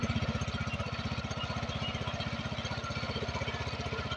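Small single-cylinder engine of a power sprayer running steadily with a rapid, even firing beat, driving the pump that pressurises the termiticide for spraying.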